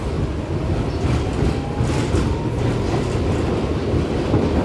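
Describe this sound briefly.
R62 subway car heard from inside as it pulls out of a station.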